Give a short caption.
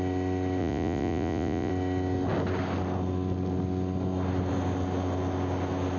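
Small outboard motor running steadily as the boat moves along under way, with a few passing swells of hiss over the engine's even drone.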